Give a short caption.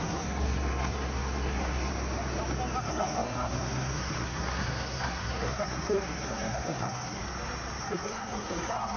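Roadside highway traffic: vehicles running past with a steady low engine hum and tyre noise, mixed with people's voices.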